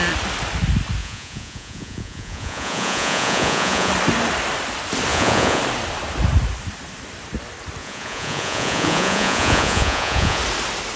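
Small waves breaking and washing up a sandy beach, the surf swelling and fading twice, with wind gusting on the microphone in low thumps.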